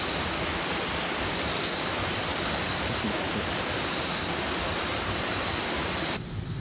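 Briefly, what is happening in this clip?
Steady rush of creek water with an insect trilling at one high, steady pitch.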